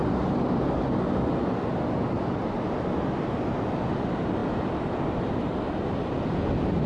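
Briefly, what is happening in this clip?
Ocean surf washing onto a sandy beach.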